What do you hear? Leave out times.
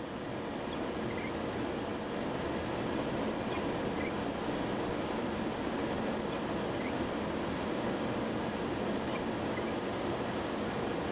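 Loud, steady storm roar of wind and precipitation beating on the chase truck as a large tornado forms close by.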